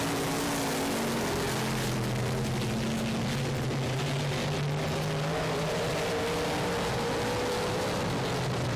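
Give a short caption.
Several dirt-track stock car engines running hard around the oval, their pitch rising and falling as the cars accelerate down the straights and back off into the turns.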